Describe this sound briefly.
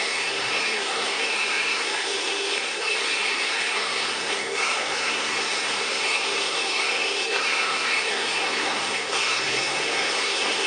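Kirby G5 upright vacuum cleaner running steadily on carpet, a constant motor whine over rushing air. It is pushed back and forth, and its level rises and dips a little with the strokes.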